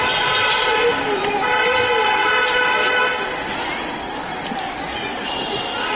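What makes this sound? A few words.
vehicle horn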